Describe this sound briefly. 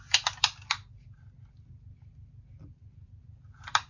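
Handling of a diamond painting canvas and a tape measure.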